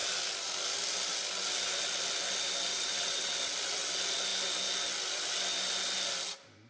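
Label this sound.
cordless ratchet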